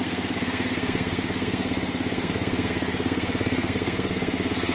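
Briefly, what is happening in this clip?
A band sawmill running steadily: a constant machine hum.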